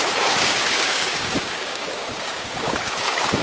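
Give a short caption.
Choppy sea waves washing and splashing just below, with wind noise on the microphone.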